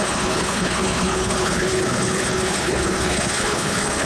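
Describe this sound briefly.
RC model jet turbine engine running steadily at low power while taxiing: an even rush with a thin high whine.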